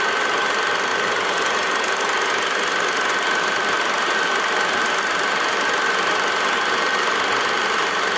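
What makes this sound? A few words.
film projector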